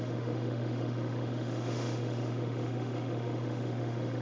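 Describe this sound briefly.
Electric potter's wheel running with a steady hum while a porcelain pot is shaped on it.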